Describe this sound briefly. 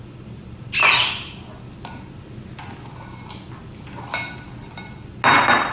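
A glass measuring cup is gripped and lifted by a robotic gripper.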